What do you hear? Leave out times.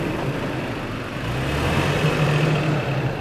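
Toyota Tacoma pickup's engine revving hard again and again, each rev rising and falling in pitch, as the truck tries to drive itself out of deep, slushy snow it is stuck in, its tyres spinning.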